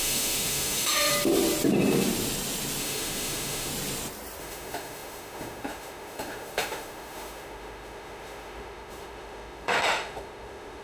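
Household knocks and clatters: a quick cluster of sharp knocks about a second in and another loud one near the end, with a few small clicks between, over a steady hiss that cuts off about four seconds in.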